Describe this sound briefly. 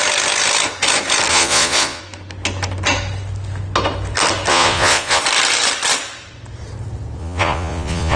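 Cordless impact driver with a socket extension snugging down steel bracket bolts, running in about five short spurts of motor whir with rapid hammering clatter and brief pauses between them as it moves from bolt to bolt.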